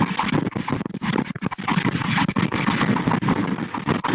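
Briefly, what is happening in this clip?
Single-cylinder diesel engine of a small Chinese tractor running with a rapid, uneven knocking chug, heard through a security camera's muffled microphone.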